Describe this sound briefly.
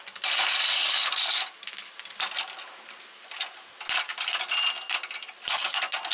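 Metal tools and parts being handled: many scattered light metallic clinks, taps and knocks.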